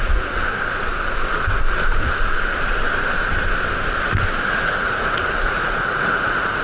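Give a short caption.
Whitewater rapids rushing steadily around a kayak, with a few dull low knocks of water and paddle against the boat and camera.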